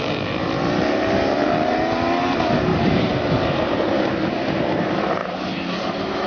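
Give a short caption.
Several 1000 cc superbike racing motorcycles passing at speed and accelerating hard. Their engine notes climb in pitch and drop back at each upshift, again and again, as the bikes come through in a pack.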